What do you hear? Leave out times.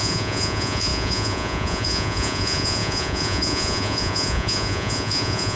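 Light, irregular jingling clicks from a cat wand toy being waved and flicked, over a steady low hum.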